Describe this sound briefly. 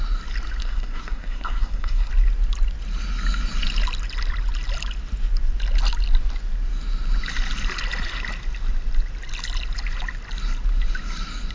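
Paddle strokes in lake water.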